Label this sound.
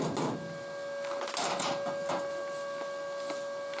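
hammer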